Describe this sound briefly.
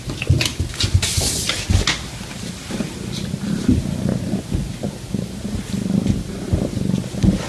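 Siamese kitten purring in a low, pulsing rumble.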